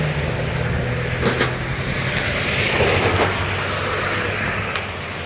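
A car moving at low speed: a steady low engine hum with road and tyre noise, and a few brief clicks.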